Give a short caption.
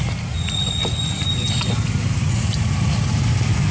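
Steady low rumble of outdoor background noise.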